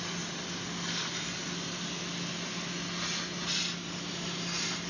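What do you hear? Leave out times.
CNC plasma cutter torch, run from a 65 A Hypertherm power supply, cutting metal sheet: a steady hiss with a low hum underneath and frequent short crackles.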